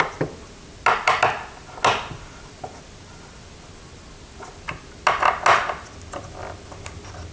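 Sharp clicks and taps of an orange Torx screwdriver on the metal retention-frame screws of an sWRX8 Threadripper Pro socket as they are turned. The clicks come in two quick clusters, about a second in and about five seconds in, with single clicks in between.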